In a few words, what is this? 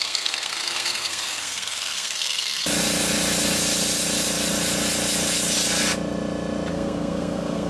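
angle grinder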